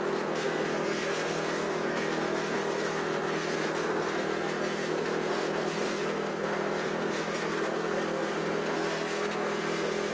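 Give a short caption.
Yamaha XTZ125's single-cylinder four-stroke engine running at a steady cruising speed, its note unchanging, over wind and road noise.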